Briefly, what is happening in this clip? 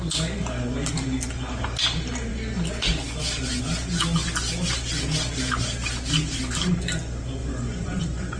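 Close-up eating sounds: a person chewing a chopped cheese slider on a soft roll.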